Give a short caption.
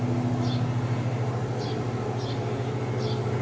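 Airplane engine drone passing overhead.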